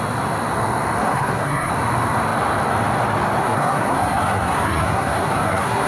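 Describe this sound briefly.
Distant road traffic: a steady rushing hum that swells slowly and gently, with a thin steady high whine above it.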